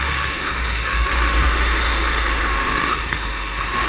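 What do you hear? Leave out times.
A go-kart engine running at racing speed, heard from on board.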